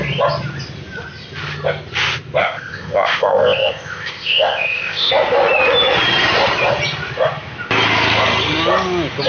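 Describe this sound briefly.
Metal clinks of a T-wrench on a scooter's final-drive gear-oil drain bolt as the old gear oil is drained, with birds chirping throughout.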